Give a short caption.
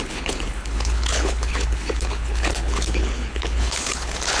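Close-up eating sounds: chewing of doner kebab and fries, with paper wrappers crinkling and many short clicks scattered throughout.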